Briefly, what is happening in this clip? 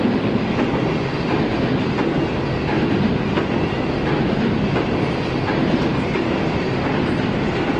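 Automatic corrugated carton box stitching machine running, a steady mechanical clatter from its feed rollers, conveyor and stitching head.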